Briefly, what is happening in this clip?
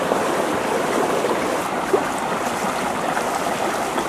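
Shallow stream rushing steadily over rocks.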